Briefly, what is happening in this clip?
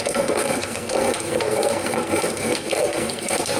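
Dark compound chocolate bar being grated over the metal blade of a plastic grater slicer: a run of short, uneven scraping strokes.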